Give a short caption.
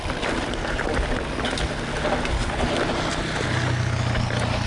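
Mountain bike descending rough dirt singletrack: tyres rolling over dirt and rock, with frequent sharp rattles and knocks as the bike hits bumps.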